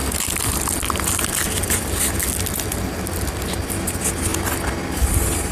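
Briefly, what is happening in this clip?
Crisp puffed luchi (deep-fried flatbread) being torn apart by hand close to the microphone.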